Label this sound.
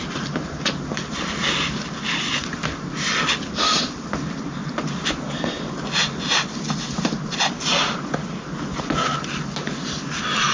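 climbing shoes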